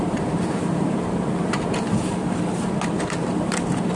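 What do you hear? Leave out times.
Scattered clicks, taps and crackles of a cardboard DOMS pencil box being opened and its pencils and small items handled.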